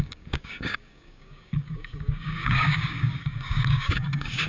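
Handling noise on a mounted action camera: two sharp knocks near the start, then, from under two seconds in, a low rumble with scattered knocks as the camera is moved and tipped up.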